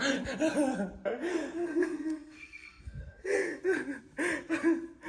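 A young man laughing hard, in repeated bursts of laughter with a short lull about two and a half seconds in.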